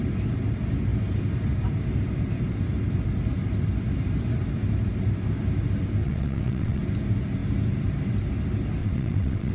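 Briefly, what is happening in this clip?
Steady low rumble of engine and airflow noise inside the cabin of a Boeing 737-800 descending on approach to land, its CFM56-7B engines running at a constant setting.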